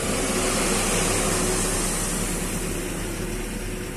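A loaded goods truck overtaking close alongside, heard from inside the cab: its engine and tyre noise swell about a second in, then fade as it pulls ahead. Under it runs the steady engine and road noise of the vehicle being ridden in.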